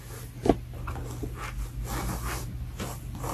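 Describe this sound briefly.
Jacob wool being pulled and stroked across the wire teeth of a flat hand carder: faint, scratchy rasping strokes.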